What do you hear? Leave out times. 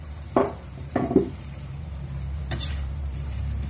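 Shrimp and sliced onion sizzling in an enamel wok while a metal spatula stirs them, scraping and clinking against the wok at irregular intervals.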